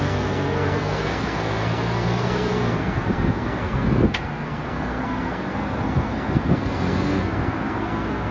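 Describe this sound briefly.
Steady road traffic noise.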